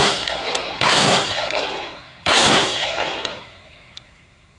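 Three pistol shots, one right at the start, then about a second later and about a second and a half after that, each followed by a fading echo.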